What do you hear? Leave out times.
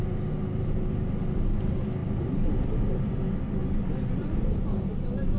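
Inside a MAN NG313 articulated bus under way: the MAN D2866 inline-six diesel running steadily and the ZF 5HP592 automatic gearbox whining, the whine's pitch shifting with road speed.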